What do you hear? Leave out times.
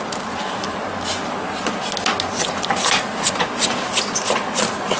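Scattered light clicks and ticks as a precision screwdriver works tiny screws out of a mobile phone's plastic frame and metal shield plate, and the small parts are handled.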